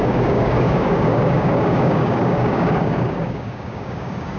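Rotating side brushes of an automatic roll-over car wash scrubbing along a wet car's doors and windows, heard from inside the cabin: a loud, steady rush of bristles and water that eases a little about three and a half seconds in.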